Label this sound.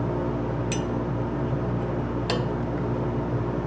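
indexing wheel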